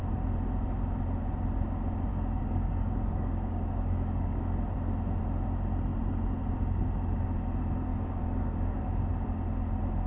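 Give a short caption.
BMW R 1200 GS Adventure's boxer-twin engine running steadily at a light, even cruise of about 30 mph, heard from on the bike, mixed with a constant low rumble of wind and road noise.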